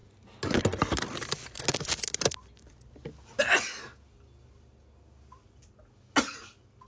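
Rustling and crackling handling noise close to the phone's microphone for about two seconds, then two short bursts a few seconds apart.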